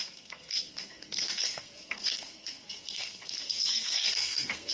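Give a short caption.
Hands working at a stethoscope chestpiece.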